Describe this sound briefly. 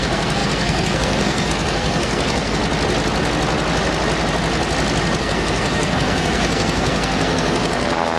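Aircraft engine noise.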